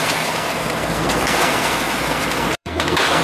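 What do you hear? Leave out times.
Scrap-metal shredding and conveyor machinery running: a loud, dense grinding and rattling of metal scrap.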